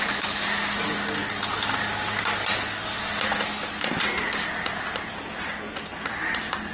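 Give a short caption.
Scattered sharp clicks and taps of wires and fittings being handled on a plastic electrical switch board, over a steady low hum.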